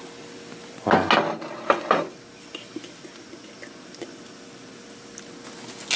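A ceramic plate knocking against the stovetop as it is set down: a quick cluster of sharp clinks and knocks about a second in, two more just after, and one fainter clink near the end.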